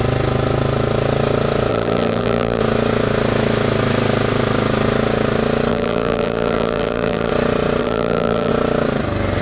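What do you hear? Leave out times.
Quad bike (ATV) engine running at steady revs under way, heard from on board.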